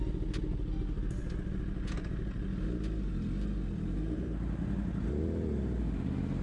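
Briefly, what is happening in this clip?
Kawasaki ZX-10R's inline-four engine from the rider's seat, first running steadily.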